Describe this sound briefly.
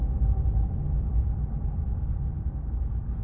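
Steady low rumble of motorway traffic crossing the high concrete viaduct overhead, with a faint steady tyre hum.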